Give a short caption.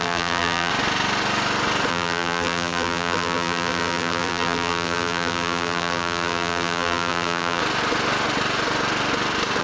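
Engine of a 2005 Bolens (MTD) riding mower running steadily.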